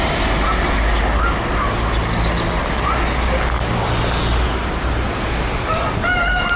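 A rooster crowing once near the end, one long call that slides slightly down in pitch. Small birds chirp briefly about the start.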